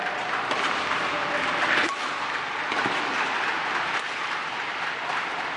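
Badminton rally in a large hall: a few sharp racket hits on the shuttlecock over a steady, noisy hall background.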